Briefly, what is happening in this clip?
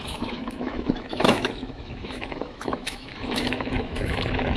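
Mountain bike rolling down a dirt singletrack: tyres on packed dirt and dry leaves with frequent sharp clicks and rattles from the bike, and wind rumble on the microphone.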